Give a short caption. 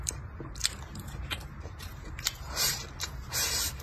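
Close-up eating sounds: chewing pork belly and rice.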